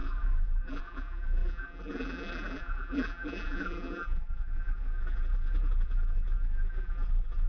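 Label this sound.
motorcycle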